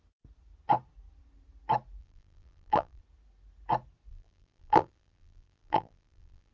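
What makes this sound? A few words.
clock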